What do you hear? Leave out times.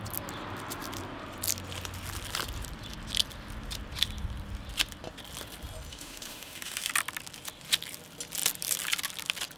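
Protective plastic film being peeled off the clear side panel of a PC case.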